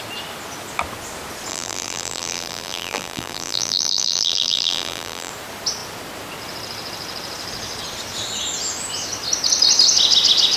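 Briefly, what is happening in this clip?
Birdsong.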